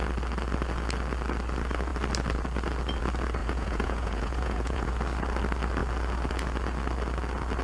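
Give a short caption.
Small glass jar being handled.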